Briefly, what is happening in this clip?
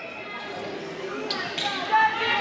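Gym sounds during a free-throw setup.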